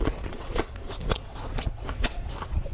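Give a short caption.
Close-miked biting, tearing and chewing of a large crusty bread loaf: the crust crackles in many sharp, irregular snaps throughout, over a steady low hum.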